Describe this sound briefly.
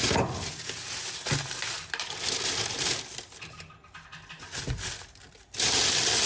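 Plastic packaging crinkling and rustling as it is handled: cellophane wrap and thin plastic bags, with many sharp crackles.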